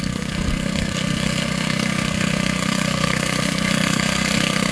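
Earthquake Versa front-tine tiller's small four-stroke engine running steadily under load as its tines churn garden soil. The engine hum builds slightly over the first second, then holds even.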